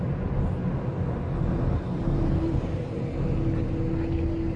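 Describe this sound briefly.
A car on the move, with a steady low rumble of engine and road noise.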